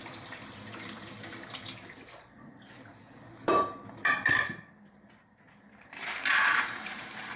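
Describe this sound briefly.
Kitchen tap running onto soaked dried beans in a plastic colander as they are rinsed by hand.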